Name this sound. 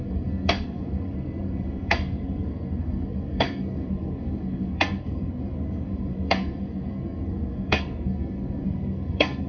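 metronome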